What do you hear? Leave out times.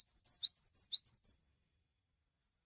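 Cinereous tit (gelatik batu) singing a rapid, ringing run of repeated high sweeping notes, in two bursts.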